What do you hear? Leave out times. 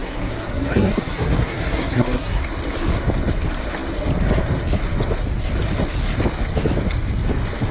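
Riding wind buffeting the camera microphone over the rumble and rattle of bike tyres rolling on a dirt forest trail.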